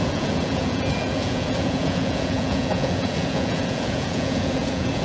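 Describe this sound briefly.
Empty freight flatcars rolling steadily past: the continuous noise of steel wheels running on the rails.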